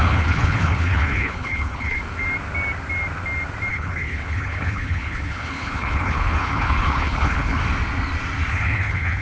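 Wind buffeting the microphone of a paraglider's action camera in flight, a low rumble. From about half a second in, for about three seconds, a faint rapid run of high beeps from a flight variometer.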